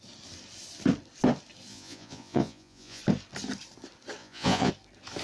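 Cardboard and paper packaging being handled: four sharp knocks and taps of the box, then rustling and sliding as a card sleeve is slid off the headphone box.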